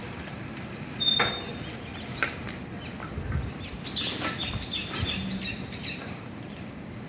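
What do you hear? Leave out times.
A small bird chirping.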